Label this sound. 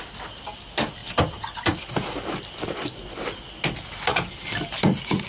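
digging tool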